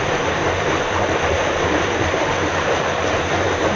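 A 1/18-scale RC rock crawler's small electric motor and geared drivetrain running under load as it climbs a rock ledge, a steady whirring noise with no clear change.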